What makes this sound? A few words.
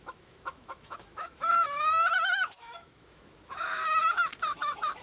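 chicken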